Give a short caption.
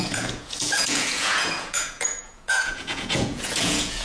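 Handling sounds from measuring out a plywood sheet: a tape measure drawn out and moved across the plywood, with a run of scraping, rustling bursts.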